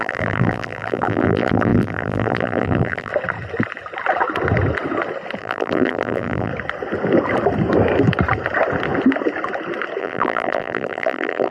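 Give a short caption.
Water sloshing and gurgling around a snorkeler, in uneven surges.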